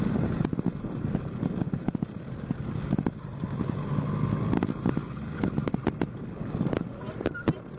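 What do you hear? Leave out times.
Motorized bicycle's small engine running under way on a dirt trail, its note swelling and dipping with the throttle.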